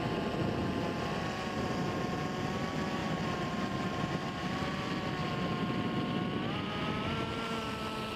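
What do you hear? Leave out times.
Propeller motors of a remote-control blimp, running close to the on-board camera's microphone.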